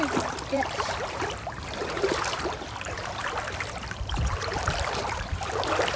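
Floodwater sloshing and splashing around someone wading through it on foot. Low rumbling noise on the microphone comes and goes around the middle and near the end.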